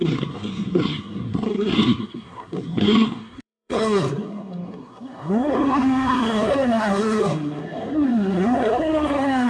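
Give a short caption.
Lions growling, a string of pitched growls, each rising and falling in pitch.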